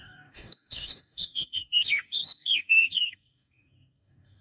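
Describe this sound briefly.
Oriental magpie-robin (kacer) singing in four loud bursts of rapid, sharp, sweeping high notes, with softer twittering in between.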